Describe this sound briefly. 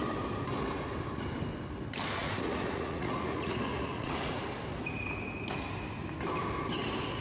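Badminton rallies: sharp, repeated racket strikes on the shuttlecock, mixed with short high squeaks of court shoes on the floor and footfalls.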